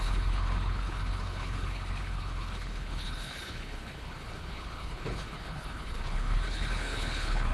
鹿寮坑, Luliaokeng, Qionglin Township - at the stream side
At the stream side, Traffic sound, truck, Construction sound, Binaural recordings, Sony PCM D100+ Soundman OKM II
Qionglin Township, 竹26鄉道177號, September 2017